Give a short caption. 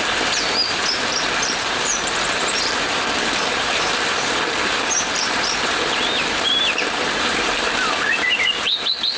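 Orange-headed thrush singing in scattered phrases of short, quickly rising and falling notes.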